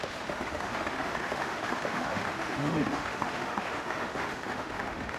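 Audience applauding, starting suddenly just after the opening and holding steady until speech resumes at the end.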